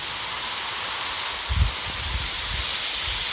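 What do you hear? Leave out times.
Outdoor ambience.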